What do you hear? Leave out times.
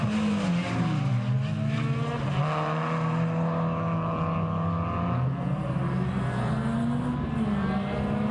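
Renault Clio rally car engines revving hard on a circuit, pitch climbing and dropping repeatedly through gear changes and lifts off the throttle.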